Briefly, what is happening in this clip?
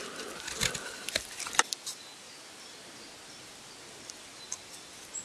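Knife blade of a multi-tool shaving and carving wood out of a notch in a branch.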